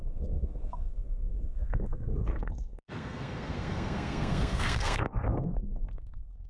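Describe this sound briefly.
River water heard from just below the surface: a muffled, continuous rushing and gurgling of water moving past the microphone.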